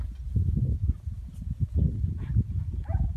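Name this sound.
dog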